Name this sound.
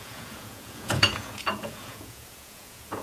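tool handling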